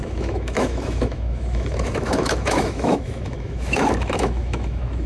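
Plastic blister packs of Monster Jam toy trucks clacking and rustling as hands flip through them on metal peg hooks: a few separate clicks and scrapes, the loudest about three and a half seconds in, over a low steady hum.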